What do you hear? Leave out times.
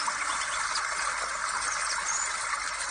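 Birds chirping and trilling over a steady hiss.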